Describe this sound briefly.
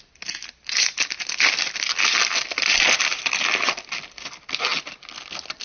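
Foil wrapper of a baseball card pack being torn open and peeled apart by hand: a few light clicks.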